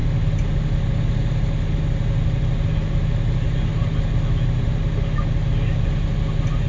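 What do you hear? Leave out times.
Diesel engine of a Caterpillar 6020B hydraulic mining shovel running at a steady, deep drone while the machine works its bucket.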